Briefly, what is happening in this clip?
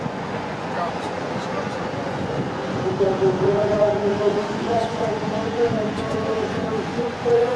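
Wind noise over the microphone of a moving camera motorbike, with the motor's running note.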